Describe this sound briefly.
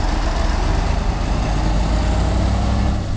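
Mercedes-Benz 2235 truck's diesel engine running.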